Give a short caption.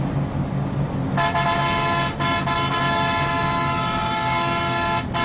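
A bus's diesel engine runs steadily at speed.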